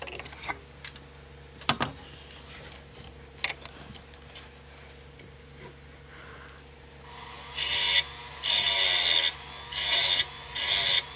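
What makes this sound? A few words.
file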